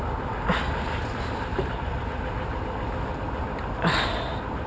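A steady low motor hum, with one sharp knock about half a second in and a short rustling scrape about three and a half seconds in.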